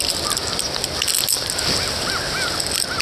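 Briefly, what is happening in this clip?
River water running steadily.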